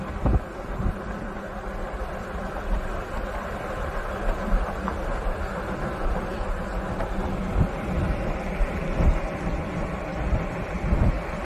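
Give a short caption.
Steady road and wind noise of a moving car, heard from inside, with a low rumble and occasional small bumps.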